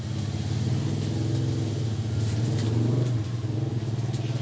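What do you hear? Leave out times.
A motor vehicle's engine running steadily.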